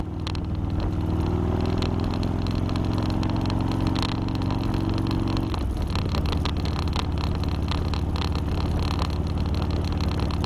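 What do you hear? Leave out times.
Harley-Davidson motorcycle engine pulling away and accelerating through the gears, its pitch climbing and dropping back at each of several shifts.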